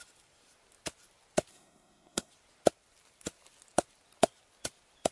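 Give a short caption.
Wooden pestle pounding a yellow spice paste in a wooden mortar. A few scattered light knocks come first.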